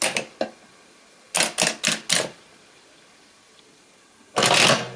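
Brunsviga 90 TA mechanical adding machine: a few sharp clicks as the minus button is pressed, then four key clicks as a number is keyed in. Near the end the side lever is pulled down and the toothed-rack mechanism clatters through a subtraction.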